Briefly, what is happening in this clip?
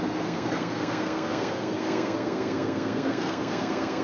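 Rough inlet water churning and breaking, with wind buffeting the microphone, and the steady low hum of a Caravelle 17 EBO bowrider's outboard motor underneath.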